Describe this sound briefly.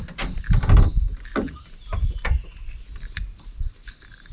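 Scattered clicks and knocks of hands working with fishing gear in a small boat, over a steady high-pitched hum.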